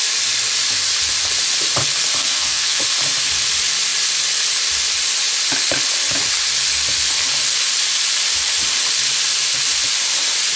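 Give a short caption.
Steady, loud sizzling hiss like food frying on a grill, with a few faint plastic clicks of toy food being moved.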